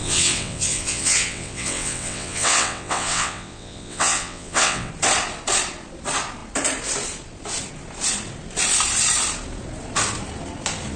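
Metal putty knife scraping and mixing wet grout on a floor tile, in short, irregular strokes, about one or two a second.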